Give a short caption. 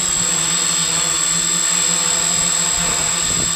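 Multirotor drone's electric motors and propellers running in flight, picked up by the onboard camera: a steady, loud buzzing hum whose pitch wavers as the throttle changes, with a constant high whine over it.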